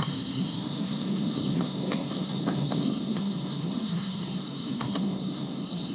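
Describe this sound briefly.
Steady outdoor insect chorus, a continuous high buzzing, with a scattering of short light clicks and taps.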